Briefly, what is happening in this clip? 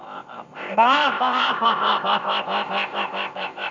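A man laughing.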